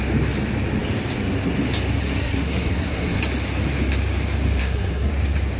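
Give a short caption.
Heavy diesel truck engine running under load, a steady low rumble, as the truck drives through deep mud and floodwater.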